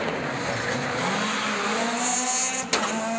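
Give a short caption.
Škoda Fabia rally car engine accelerating hard. After a brief drop in pitch, the engine climbs through the gears.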